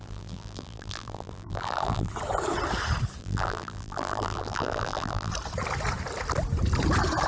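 Shallow muddy water splashing and sloshing in a series of strokes, each about half a second long, as it is churned with a hoe and bare hands. The strokes begin about one and a half seconds in.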